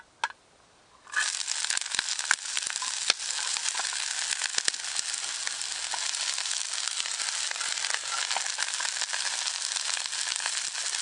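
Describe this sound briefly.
A few light clicks.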